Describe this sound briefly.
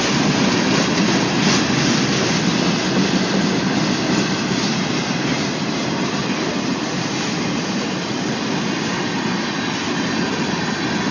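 Freight cars of a Florida East Coast Railway train rolling past on the rails, a steady rumble of wheels on track.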